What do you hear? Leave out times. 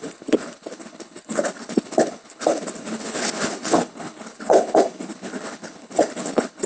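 Marker pen writing on a whiteboard: short, irregular squeaks and taps of the felt tip as the letters are formed.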